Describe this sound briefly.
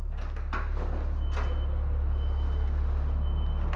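A building's glass-and-iron front door being unlatched and pushed open, a handful of sharp clicks and knocks from the latch and door, over a steady low rumble.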